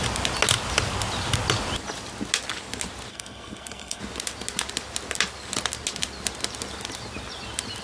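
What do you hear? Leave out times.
Wood fire crackling in a wood-burning stove: irregular sharp pops and clicks, with faint birdsong behind.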